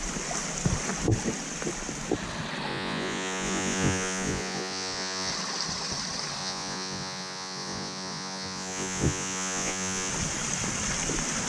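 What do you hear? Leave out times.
Muddy rain runoff rushing down a small forest creek and spilling over rocks, a steady hiss that swells and fades as the walker passes. Rain is falling, and irregular footsteps thud on the wet trail.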